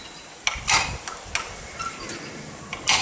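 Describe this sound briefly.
A few irregularly spaced light clicks and taps.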